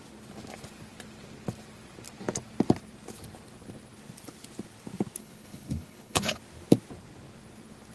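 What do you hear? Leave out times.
Scattered light knocks and clicks of hand work on a cutting mat: a steel ruler, a paper pattern and round metal pattern weights being moved and set down on crocodile leather. The knocks come in three short clusters.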